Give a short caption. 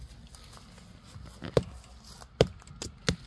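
Thin sapling trunks being chopped by hand: about ten sharp wooden knocks at irregular intervals, some coming in quick pairs.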